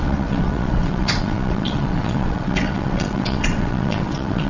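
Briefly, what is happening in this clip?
Soft eating sounds: small, wet clicks and smacks at irregular moments over a steady low room hum.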